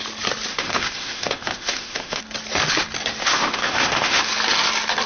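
Kraft paper herb bag crinkling and rustling as it is handled and opened, with many small irregular crackles.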